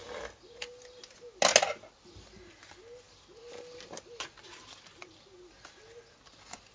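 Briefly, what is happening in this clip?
Dove cooing faintly, a run of soft, repeated low coos. Card and paper are handled on a work table.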